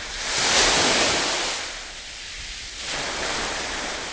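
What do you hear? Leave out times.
Sea waves washing onto a beach.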